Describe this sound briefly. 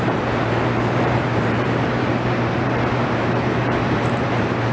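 Steady drone of the Hoover Dam powerhouse's running hydroelectric generators: an even rushing noise with a constant low electrical hum under it.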